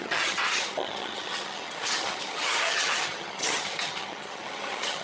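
Handling noises: cloth rustling, with a few sharp clicks and scrapes at irregular intervals and a longer rustle in the middle.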